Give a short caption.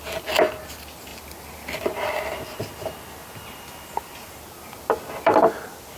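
Serrated knife cutting through a green-skinned Owari Satsuma on a plastic cutting board: quiet slicing and scraping through the peel.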